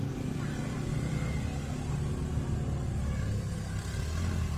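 A motor vehicle engine running steadily close by amid street traffic noise. It gives a low, even hum that drops in pitch in the last second or so.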